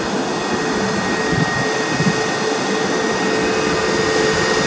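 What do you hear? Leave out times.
Airbus A321neo's CFM LEAP-1A turbofans running at taxi power: a steady jet whine over a broad rush.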